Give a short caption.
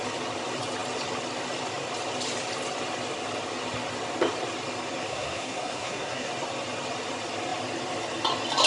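Chicken wings and sauce boiling in a wok, a steady bubbling hiss.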